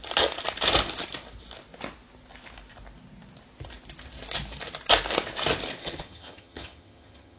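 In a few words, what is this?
card pack wrapper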